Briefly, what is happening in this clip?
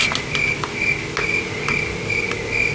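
Fingernails picking and scratching at the corner of a sheet of adhesive magnetic paper, trying to lift its backing, with light scattered clicks and paper rustles; the backing will not come off.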